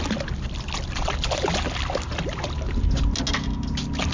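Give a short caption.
Water splashing and sloshing in irregular small splashes, with scattered clicks and knocks over a low rumble.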